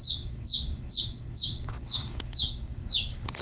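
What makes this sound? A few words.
chick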